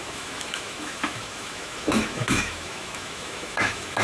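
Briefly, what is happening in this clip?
A wooden stick knocking on the copper coil ends of an electric motor stator being rewound.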